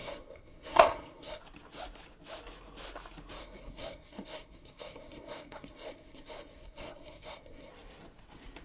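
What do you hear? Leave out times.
Paracord being threaded and pulled through a flat woven knot, rubbing against itself in a run of short scrapes.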